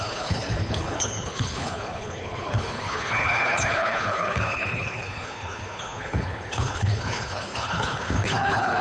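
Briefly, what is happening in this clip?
Indoor volleyball play: the ball being struck and hitting the hardwood court in repeated sharp smacks, mixed with players' shouts and calls, all echoing in a large hall.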